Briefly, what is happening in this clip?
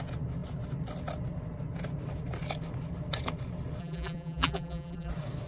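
Hand shears snipping irregularly.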